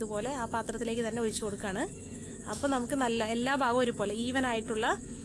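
A woman's voice speaking, over a steady high hiss.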